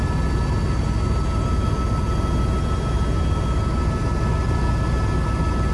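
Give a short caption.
Helicopter cabin noise in flight: a steady, loud rotor and engine drone with constant high whining tones over it.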